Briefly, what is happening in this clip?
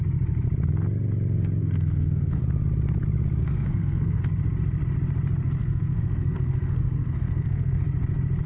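Yamaha MT-07's 689 cc parallel-twin engine running steadily under way.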